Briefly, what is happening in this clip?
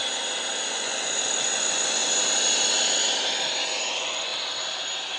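Hornby Class 56 model's DCC sound decoder playing a Class 56 diesel engine sound through its speaker as the locomotive runs past, a steady engine note with a high whistle over it. It grows louder as the model passes and fades as it moves away.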